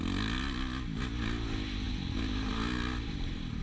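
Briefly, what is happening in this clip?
Yamaha motocross bike's engine revving hard under load, its pitch climbing and falling back again and again as the rider shifts gears and rolls off into turns, heard close up from a rider-worn camera.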